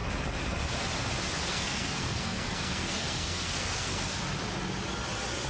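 Rough sea and wind rushing steadily, with the churning wake of a boat running through white-capped swells and a low rumble underneath.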